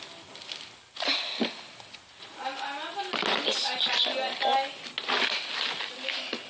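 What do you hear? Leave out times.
Slime being squished and kneaded by hand, with wet clicks and pops.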